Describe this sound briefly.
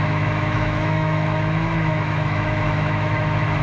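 Mini jet boat's engine running steadily under way on the river, its pitch shifting slightly up and down a few times.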